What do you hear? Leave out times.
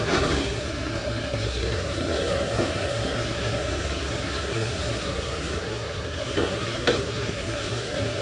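Hydraulic excavator's diesel engine running steadily at work, with scattered short knocks while it digs.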